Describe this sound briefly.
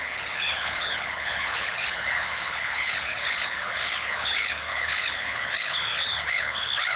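A breeding colony of black-headed gulls, many birds giving harsh, overlapping calls at once.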